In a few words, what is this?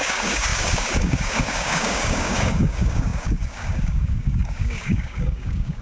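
water splashing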